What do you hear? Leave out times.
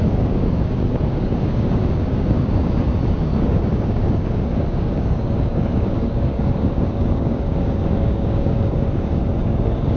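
Heavy wind buffeting on a helmet-mounted microphone at road speed, with the 2013 Triumph Tiger 800's three-cylinder engine faintly underneath, its pitch rising slowly as the bike pulls.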